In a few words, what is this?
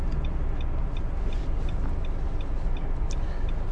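turn signal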